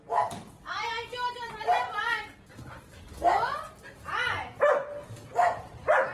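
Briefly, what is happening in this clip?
Dogs howling and whining in a run of pitched calls with sliding pitch.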